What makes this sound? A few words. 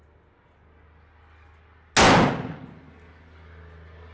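revolver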